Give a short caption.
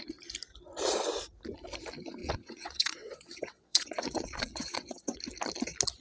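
Close-miked eating of dal and rice: continual wet chewing with crunching, and many small mouth clicks and smacks.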